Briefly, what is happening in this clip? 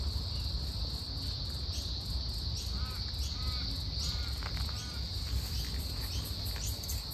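Outdoor insect and bird chorus.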